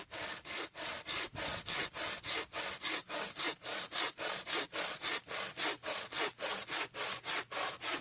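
Bow saw blade cutting through a wooden branch by hand, with rapid, even back-and-forth strokes. The strokes stop shortly before the end as the branch is cut through.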